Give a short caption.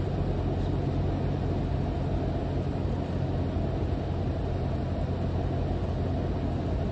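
Light aircraft's engine and propeller droning steadily inside the cabin.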